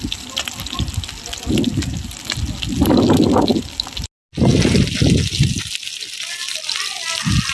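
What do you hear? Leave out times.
Small river fish frying in oil in a cast-iron pan, the oil sizzling steadily with many fine crackles.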